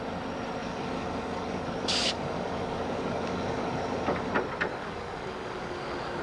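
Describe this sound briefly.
A railroad snowplow pushed by diesel locomotives comes up and passes close by, clearing snow from the track.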